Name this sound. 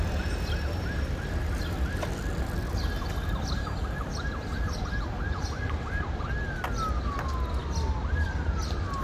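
siren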